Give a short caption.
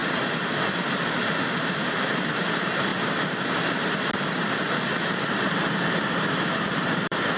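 Steady hiss of television static, an even white-noise rush.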